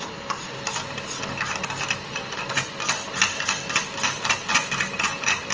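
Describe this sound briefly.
A run of light clicks as the F-theta lens on a fiber laser marker's scan head is turned by hand.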